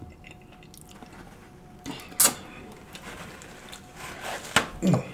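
A sheet of paper towel rustling as it is pulled from the roll and torn off, after a sharp smack from eating about halfway through; a short falling hum near the end.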